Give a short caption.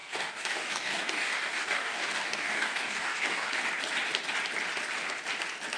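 Audience applauding.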